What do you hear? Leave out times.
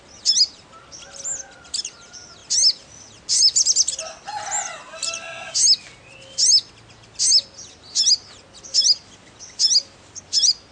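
Male olive-backed sunbird calling.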